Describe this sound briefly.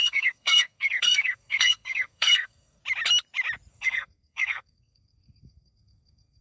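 Male grey francolin calling.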